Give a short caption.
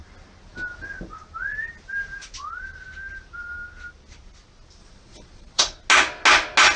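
A person whistles a few short notes.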